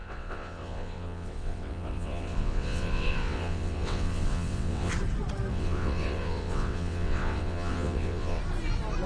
Gdańsk, Polska - IKM picnic 1
Dźwięki nagrano podczas pikniku zrealizowanego przez Instytut Kultury Miejskiej.
Nagrania dokonano z wykorzystaniem mikrofonów kontaktowych.
11 August, 13:00